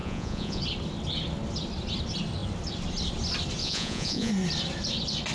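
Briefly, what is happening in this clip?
Small birds chirping faintly in quick, high calls scattered throughout, over a steady low background rumble, with a few faint clicks.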